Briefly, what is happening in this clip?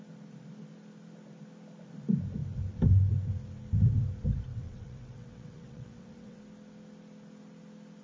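Steady low electric hum from a small battery-powered aquarium aerator pump.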